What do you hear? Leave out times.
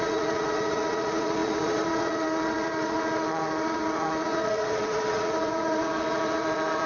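A few knocks from handling the frame.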